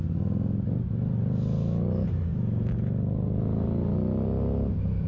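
Harley-Davidson Street 500's 500 cc V-twin, fitted with an aftermarket Vance & Hines exhaust, accelerating through the gears: the engine note climbs in pitch, dips briefly at each gear change, climbs again, then levels off near the end.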